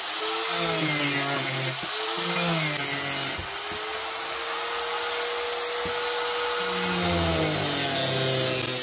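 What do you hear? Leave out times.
Small angle grinder with a thin cutting disc cutting PVC pipe: a steady motor whine that sags in pitch each time the disc bites into the plastic and recovers between cuts.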